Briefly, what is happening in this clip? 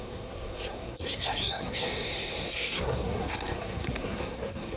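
Small birds chirping and twittering at the water's edge: many short high calls, some sliding downward, with stretches of buzzier, harsher chatter. A faint steady hum runs underneath.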